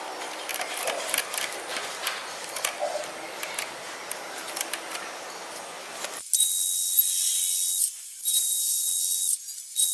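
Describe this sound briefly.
DeWalt angle grinder with a cutting disc cutting through a steel rod, its motor whine wavering as it bites.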